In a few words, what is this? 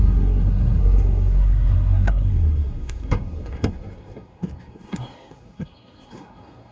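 cordless drill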